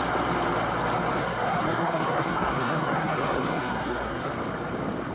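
Boat motor running steadily: a continuous low hum with a hiss of noise over it.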